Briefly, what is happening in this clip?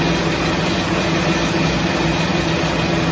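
Industrial machine running with a steady hum and scattered clunks.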